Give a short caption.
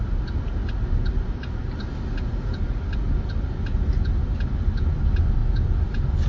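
Car cabin noise while driving: a steady low rumble of engine and road.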